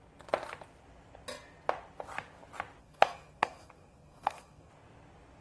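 Kitchen knife chopping an onion into a medium dice, the blade knocking on the board beneath in about ten uneven strokes. The chopping stops about four and a half seconds in.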